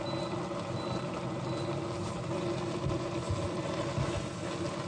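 A spoon stirring leafy vegetables in a stainless steel pot, with a few soft knocks against the pot about three to four seconds in, over a steady mechanical hum.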